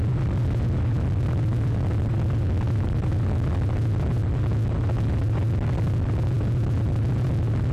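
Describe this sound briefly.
Wind buffeting the outdoor microphone of a webcam during a rainstorm: a steady, loud low rumble with no breaks.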